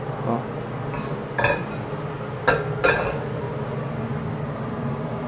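Metal cookware clanking on a gas hob: a soft knock, then three sharper metallic clanks with a brief ringing note, the last two close together, over a steady low hum.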